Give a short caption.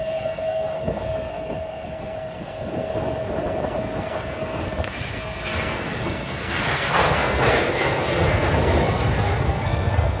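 Jet engines of a United Boeing 737-900 on its takeoff roll.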